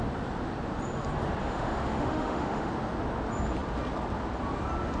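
Steady outdoor city background noise: a constant low rumble of distant traffic under a general hubbub.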